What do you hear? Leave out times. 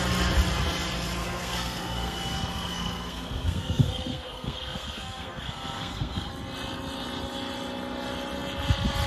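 Scale RC helicopter in Bell 222 body on an Align T-Rex 700 frame, flying.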